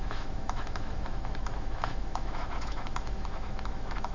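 Stylus tapping and scratching on a pen tablet during handwriting: a string of light, irregular clicks.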